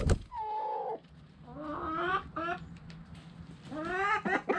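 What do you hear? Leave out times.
Chickens.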